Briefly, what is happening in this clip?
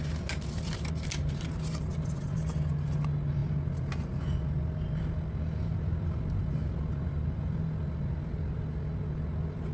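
A steady low background hum, with a few short clicks and taps scattered through it.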